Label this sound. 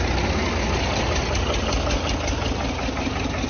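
tractor engine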